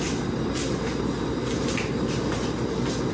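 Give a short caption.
Portable butane stove burner running steadily under a saucepan, with faint scattered ticks and crackles as dried anchovies dry-roast in the hot, dry pan.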